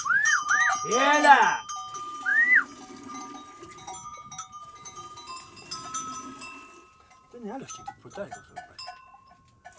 Patmos, Vagia, Griechenland - Alphütte
Mutter und Sohn beim Melken von Ziegen.
Juni 2002
Kampos, Greece, 6 June, 10:00